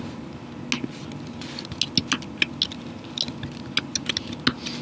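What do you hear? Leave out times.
Computer keyboard keystrokes: an irregular run of sharp, quiet clicks as a short command is typed and entered.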